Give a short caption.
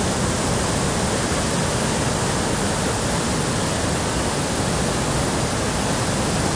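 Steady rushing of a river's rapids and falls in flood, fast white water running high after heavy rains.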